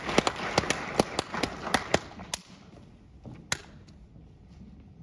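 Audience applauding, with sharp claps close by about three times a second, dying away about two seconds in; one last clap a second later.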